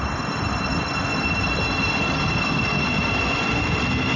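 Thameslink Class 700 electric multiple unit pulling away from a station platform: a steady high electric whine over low wheel-and-rail rumble, growing louder.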